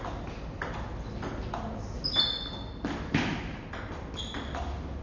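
Table tennis rally: the celluloid ball clicking back and forth off the bats and the table at an uneven pace, in a hall with some echo. A couple of short high-pitched squeaks near the middle.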